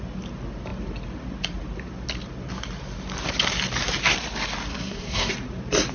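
Instant noodles slurped and chewed, then a paper tissue rustled and crumpled in the hand in several short bursts, loudest a little past the middle.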